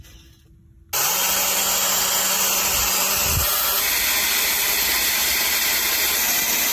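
Cordless drill starts up about a second in, spinning a cleaning wheel against the corroded, threaded end of an outboard propeller shaft. It makes a steady, loud scouring hiss over the drill motor's whine, and the whine fades out partway through while the hiss goes on.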